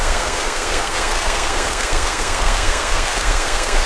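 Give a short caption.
Mountain river rushing steadily over stones, a loud, even hiss of running water with a low rumble underneath.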